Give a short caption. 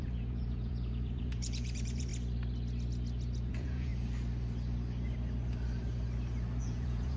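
A motor running steadily, a constant low hum, with birds chirping briefly now and then above it.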